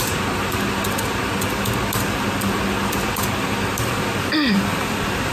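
Crayon scratching and ticking faintly on paper as it shades, over a steady low hum. About three quarters of the way in, a brief voiced sound from a person, falling in pitch, stands out as the loudest thing.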